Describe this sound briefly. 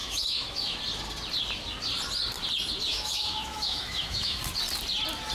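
A chorus of small birds chirping in a fast, unbroken run of high chirps.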